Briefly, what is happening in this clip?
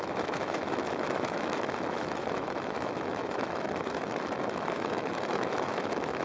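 Honda Transalp 650 motorcycle under way, heard through a camera clamped low by the rear wheel.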